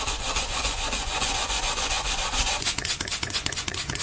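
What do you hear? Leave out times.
Steel wool pad scrubbed back and forth by hand over the tarnished copper tank of an old gasoline stove: a steady rasping scrub in quick strokes.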